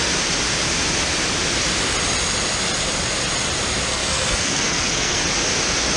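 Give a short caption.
Water rushing steadily out of a dam's outflow, an even, unbroken rush of flowing current.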